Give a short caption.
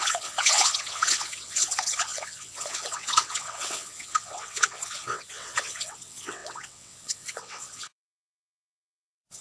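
A hooked catfish thrashing and splashing in a small pool of shallow water.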